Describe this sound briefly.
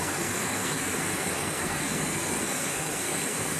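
Machinery of a corn puff snack production line running: a steady mechanical hiss and hum with a faint, constant high whine.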